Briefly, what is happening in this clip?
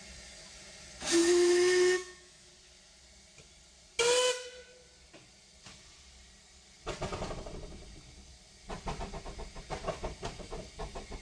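Two Hunslet narrow-gauge saddle-tank steam locomotives starting a heavy double-headed train: two whistle toots of different pitch.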